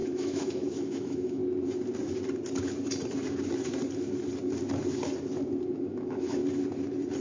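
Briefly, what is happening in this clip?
Cardboard box being picked up and turned over in the hands.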